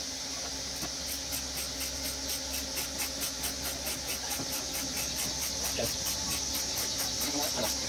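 Insects chirping in a steady, fast pulse of about five beats a second, with a few light knocks and rattles of the plastic splash shield under the car being handled, about six seconds in and near the end.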